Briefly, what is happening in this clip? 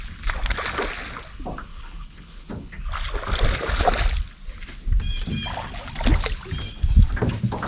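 Water splashing and sloshing as a hooked bass is fought up to the side of a boat, with scattered low thumps and knocks from the boat.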